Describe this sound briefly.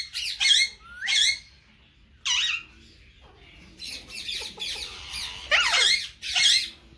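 A flock of Alexandrine parakeets squawking.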